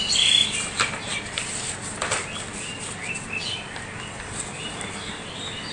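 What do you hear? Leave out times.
A sheet of A4 paper being folded and creased by hand on a hard floor, with short faint rustles.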